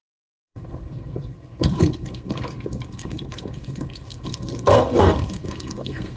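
Thick kare-kare peanut sauce simmering in a pot with eggplant and string beans, faintly bubbling with many small pops, starting about a second in. Two louder pops come close together about five seconds in.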